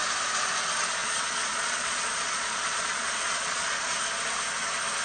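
Steady mechanical hum, even and unchanging, with no distinct events.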